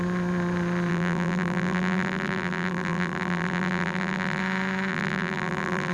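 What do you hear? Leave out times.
Quadcopter's electric motors and propellers whining steadily.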